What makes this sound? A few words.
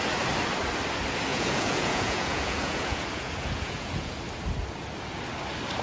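ocean waves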